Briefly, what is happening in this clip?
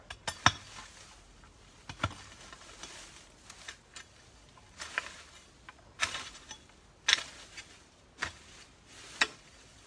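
A garden hoe chopping and scraping into weedy soil.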